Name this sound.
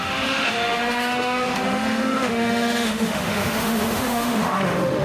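rally car engine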